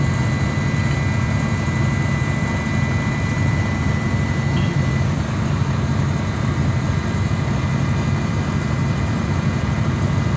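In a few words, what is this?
engine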